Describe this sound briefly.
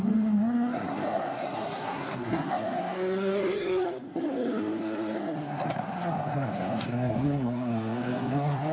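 Rally cars at racing speed one after another, engines revving up and dropping back through gear changes again and again, the sound breaking off abruptly a few times between cars.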